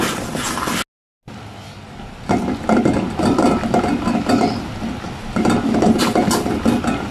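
Stainless steel mixing bowl of a double boiler clinking and rattling against its pot in quick, irregular little clicks, broken by a short silence about half a second in.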